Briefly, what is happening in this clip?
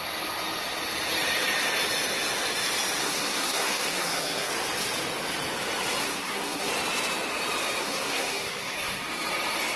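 Japan Airlines Boeing 747 jet engines running as the airliner comes in to land, a loud whine whose tones slide down in pitch as it passes.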